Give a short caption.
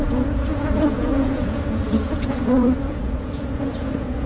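Wild honey bee colony buzzing steadily as its nest in the earth is dug open, a constant hum with a few louder scrapes and knocks from the blade in the soil now and then.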